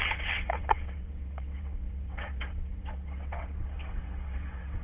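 A steady low hum with faint, irregular small clicks and ticks, one sharper click about half a second in.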